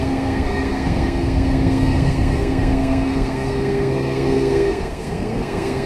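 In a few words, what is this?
motor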